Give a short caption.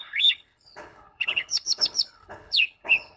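Caged leafbird (cucak ijo mini) singing vigorously in bursts of quick, varied chirps and sliding whistles.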